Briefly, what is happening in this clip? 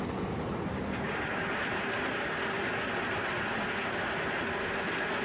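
Tipper truck's diesel engine running steadily as the hydraulic body lifts.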